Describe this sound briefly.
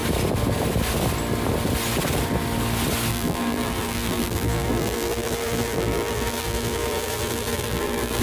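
A small motorboat's engine running steadily under way, with water splashing and slapping against the hull now and then, and wind buffeting the microphone.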